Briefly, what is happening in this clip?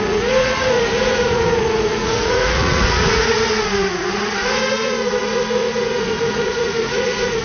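FPV racing quadcopter's motors and propellers whining, the pitch rising and falling constantly as the throttle changes in flight.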